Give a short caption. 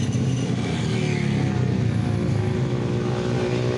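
Several motorcycles and scooters passing one after another at speed through a bend, their engines revving up and down in overlapping rising and falling sweeps.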